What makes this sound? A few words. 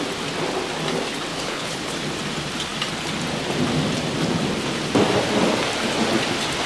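rain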